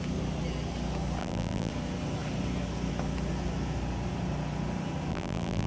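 A car engine idling steadily, a constant low drone that neither rises nor falls.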